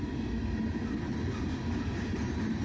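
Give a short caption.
Freight train of covered hoppers and tank cars rolling past at speed: steel wheels on rail making a steady rolling noise, with a constant low hum running under it.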